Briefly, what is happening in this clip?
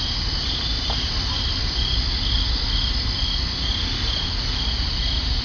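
Night insects chirring.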